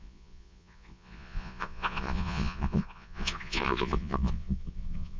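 Water sloshing and splashing around a camera housing as it is dipped below the surface of shallow water, with a loud knock about two and a half seconds in followed by a dense run of sharp clicks and crackles.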